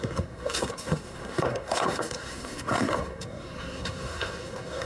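Plastic airbox being worked loose and lifted out of a Triumph Daytona 1200's frame, giving a series of irregular knocks and clicks. The loudest knocks come about two and three seconds in.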